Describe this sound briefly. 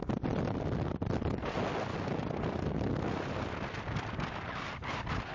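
Wind rushing and buffeting the microphone on a moving motorcycle, over the bike's engine and road noise.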